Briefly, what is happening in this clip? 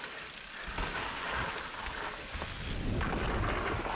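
Mountain bike descending a steep dirt trail: tyres running over dirt and leaf litter, with many sharp clicks and knocks from the bike rattling over the rough ground.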